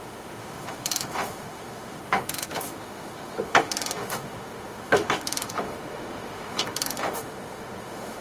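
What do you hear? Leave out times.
Click-type torque wrench ratcheting on a socket and extension as a bracket bolt is tightened by hand, in short irregular bursts of clicks with metallic clinks of the tool.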